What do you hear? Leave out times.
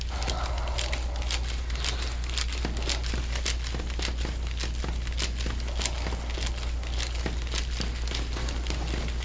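Irregular dry crackling and clicking from a large muscle knot by the shoulder blade as a forearm presses and works over it, over a steady low hum.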